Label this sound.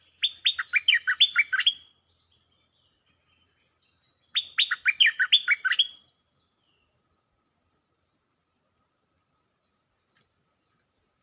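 bulbul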